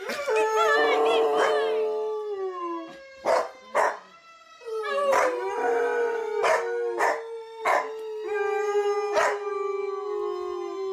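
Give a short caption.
Dogs howling, a Bouvier des Flandres puppy and a Doberman pinscher: long wavering howls, at times two at once, broken again and again by short sharp yips and barks.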